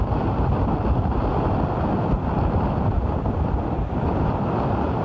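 Wind buffeting the microphone over the steady rumble of a taxiing Airbus A380's four jet engines.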